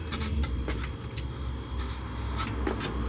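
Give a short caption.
Metal spoon clinking and scraping against a ceramic bowl in scattered sharp taps.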